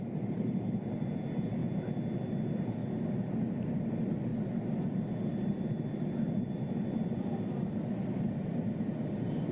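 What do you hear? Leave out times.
Steady low rumble of an E2-series Tohoku Shinkansen train running at speed, heard from inside the passenger cabin, with a faint high whine coming and going.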